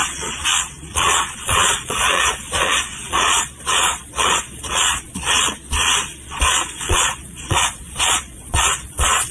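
Wet sponge scrubbing green watercolour over a wax-crayon drawing on paper, a soft swishing stroke about twice a second.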